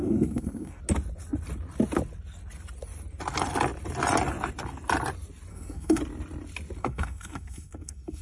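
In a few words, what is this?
cordless driver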